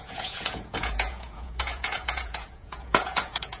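A metal fork tapping and scraping in a stainless steel bowl in quick, irregular clicks as it cuts egg into a flour-and-sugar crumble.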